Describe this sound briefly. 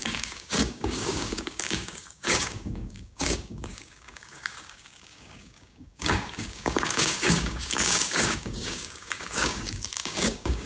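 Hands kneading, folding and squeezing a large lump of slime mixed with clay, giving irregular squishing, crackling and popping sounds with a couple of short quiet pauses.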